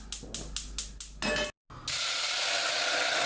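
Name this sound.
gas burner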